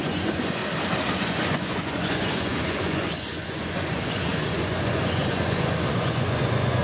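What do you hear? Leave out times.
Covered hopper cars of a grain train rolling past at speed: a steady rumble and clatter of steel wheels on rail.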